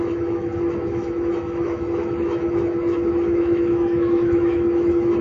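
A steady mechanical hum: one constant mid-pitched tone with a fainter higher one, over an even hiss.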